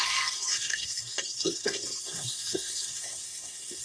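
Sliced onions hitting hot oil in an aluminium pot, a loud sizzle at first that dies down steadily, with light knocks of a wooden spoon stirring them.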